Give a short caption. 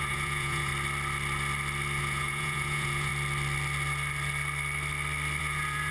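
Engine and propeller of a weight-shift microlight trike running steadily in flight.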